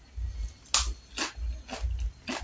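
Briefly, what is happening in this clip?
Eating batagor, fried fish dumplings and tofu in peanut sauce: irregular crunching bites and chewing, with a handful of much louder crunches scattered through, and a fork clicking against the plate.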